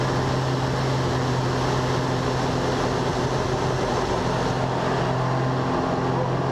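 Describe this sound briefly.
Aerobatic plane's piston engine and propeller heard from inside the cockpit, a loud steady drone at high power.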